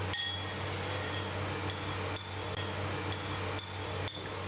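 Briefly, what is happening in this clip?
Metal spoons and forks clinking and scraping against a ceramic soup bowl, many light clinks with a short ringing tone, over a steady low hum.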